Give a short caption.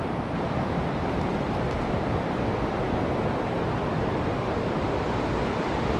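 Rushing water of river rapids pouring over rocks, a steady rush.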